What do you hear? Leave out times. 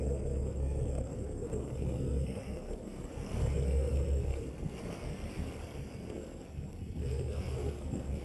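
Wind rumbling on the microphone in gusts, over sea water splashing and rushing against the side of a boat.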